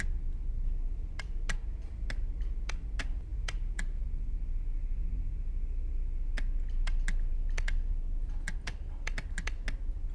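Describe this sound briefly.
Electromechanical relays of the Blinkenlights light installation clicking as they switch its lamps on and off: irregular sharp clicks, sometimes several in quick succession, with short pauses, over a steady low hum.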